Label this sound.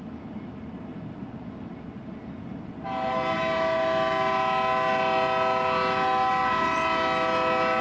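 train horn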